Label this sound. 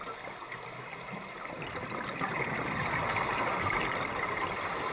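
water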